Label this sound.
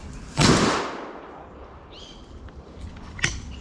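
shotgun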